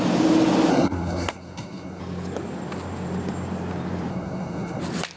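Two sharp cracks of a bat hitting a baseball, about four seconds apart, over steady outdoor background noise. A louder rushing noise before them cuts off suddenly about a second in.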